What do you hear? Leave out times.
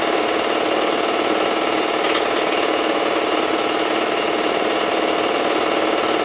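Super 8 film projector running: a steady mechanical whir with a fast, even clatter from the film transport.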